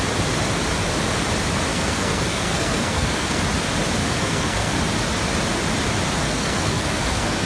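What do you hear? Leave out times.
Whitewater of a mountain creek cascading over boulders and small falls: a steady, full rush of water with no break. The creek is running high after heavy rain.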